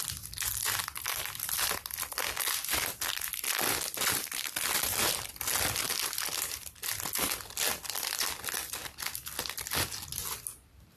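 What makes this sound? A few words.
piping bag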